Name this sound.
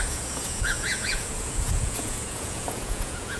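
cassowary chick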